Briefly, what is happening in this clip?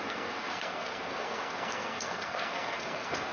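Two dogs, one a Labrador retriever, playing and scuffling together.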